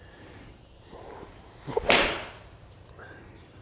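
A toe-weighted Edel 54° wedge strikes a golf ball off a hitting mat about two seconds in: a sharp crack of contact followed by a brief hiss.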